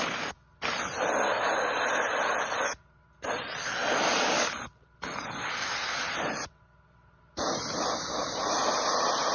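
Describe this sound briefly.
Harbor Freight gravity-feed handheld soda blaster shooting baking soda on compressed air against a steel wheel: a loud, steady hiss.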